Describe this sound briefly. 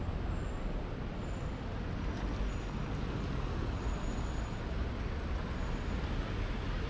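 Busy city road traffic: cars and buses passing in a steady low rumble with a hiss of noise over it.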